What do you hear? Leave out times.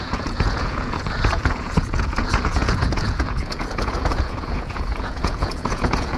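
Mountain bike descending a rough, rocky trail: a continuous low rumble from tyres and suspension over stones, with dense rattling and clattering knocks from the bike, heard close up on an action camera.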